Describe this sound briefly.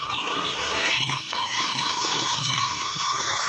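Birds chirping.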